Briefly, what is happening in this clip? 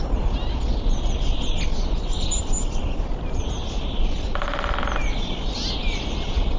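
Several birds chirping and singing in many short, quick calls over a steady low outdoor rumble.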